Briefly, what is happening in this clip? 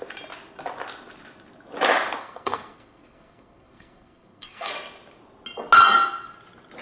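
Glass jar and metal measuring cup clinking and knocking on a countertop as they are handled.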